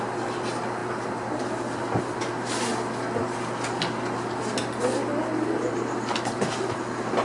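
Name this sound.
room tone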